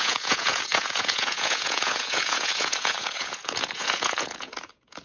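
Crinkly plastic blind-box bag crumpled and rustled in the hands as it is worked open: a dense crackling rustle that stops near the end.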